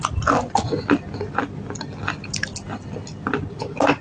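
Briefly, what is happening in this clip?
Close-miked chewing of red shale stone (eating clay): an irregular run of crisp crunches and clicks as the pieces break up in the mouth.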